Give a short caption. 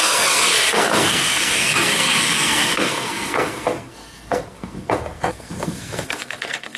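Electric drill boring into a small wooden block.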